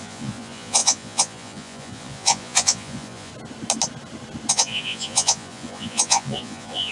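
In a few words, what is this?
computer clicks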